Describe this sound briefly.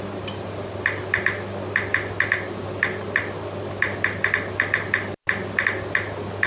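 Clicks of a smartphone keyboard as thumbs type on the phone: about two dozen short, sharp ticks in quick irregular runs, over a low steady hum.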